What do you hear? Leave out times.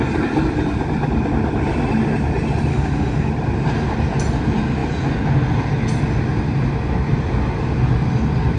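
Norfolk Southern intermodal freight train rolling past, its wheels making a steady rumble on the rails.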